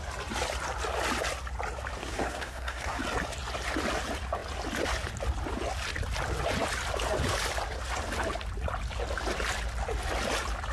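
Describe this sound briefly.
Bare feet wading through shallow floodwater, a steady run of splashing steps, over a constant low rumble of wind on the microphone.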